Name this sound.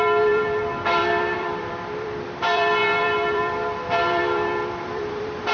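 church bell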